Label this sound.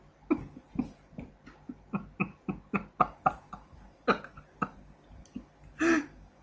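laughter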